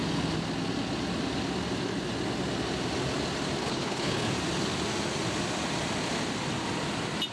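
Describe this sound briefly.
Diesel engines of a convoy of modern farm tractors and a Unimog driving past one after another, a steady mix of engine and tyre noise with slow pitch glides as each machine goes by.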